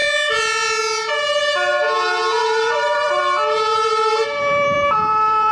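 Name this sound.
siren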